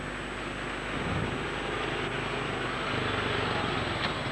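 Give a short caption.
Steady street traffic noise.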